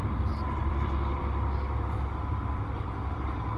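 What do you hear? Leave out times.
Steady low rumble of background noise at the nest site, with a faint steady hum above it and a few faint ticks.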